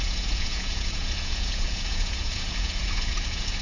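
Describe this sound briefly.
Motor-driven dewatering pump running steadily while water gushes out of its discharge and splashes into the sea.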